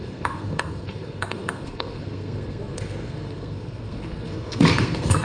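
Table tennis ball ticking sharply off bats and table in a rally, a click every third to half second. About four and a half seconds in comes a sudden, much louder burst of noise as the point ends.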